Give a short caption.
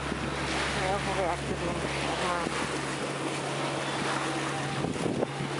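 Wind buffeting the microphone and waves rushing past the hull of a sailing yacht under way in choppy sea.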